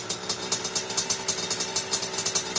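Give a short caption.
Kawasaki KMX two-stroke dirt bike engine warming up: it idles steadily.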